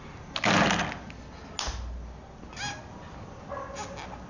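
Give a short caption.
Plastic marker pens clattering and clicking as they are handled and laid out on paper.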